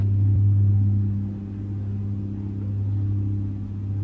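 Steady low electrical hum in the broadcast audio feed, with a faint high-pitched whine above it.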